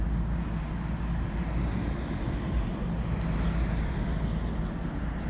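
Steady outdoor background noise: a low rumble with an even hiss above it, and no distinct events.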